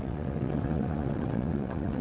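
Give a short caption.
Volvo FH 440 plow truck's 13-litre six-cylinder diesel running steadily under load, heard from inside the cab, together with the rushing of the front plow and side wing pushing snow.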